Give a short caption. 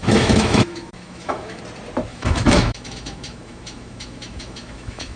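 Oven rack and glass baking dish being handled.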